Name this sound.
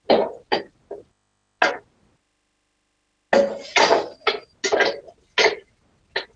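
kitchen utensils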